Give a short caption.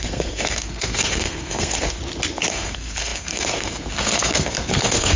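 Footsteps crunching irregularly through dry leaves, pine needles and twigs on a forest floor, with twigs crackling and brush swishing past.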